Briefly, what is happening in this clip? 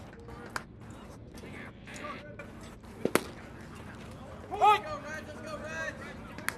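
Ballpark ambience: scattered, faint voices of players and spectators over a steady background, broken by a few sharp pops.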